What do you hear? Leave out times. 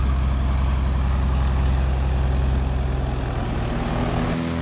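Bearhawk light aircraft's piston engine and propeller running steadily at low power on the ground.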